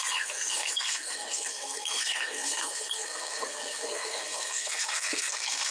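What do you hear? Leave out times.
Metal slotted spoon stirring chicken pieces and spice masala in an aluminium cooking pot, scraping and clinking against the pot's sides.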